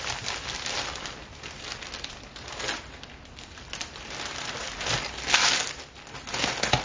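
Thin plastic bag around a folded shirt crinkling as it is handled, in irregular rustles, with the loudest crinkles about three and five and a half seconds in.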